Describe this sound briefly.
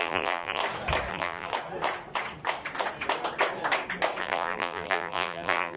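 Audience applauding, many individual hand claps at an uneven rapid pace.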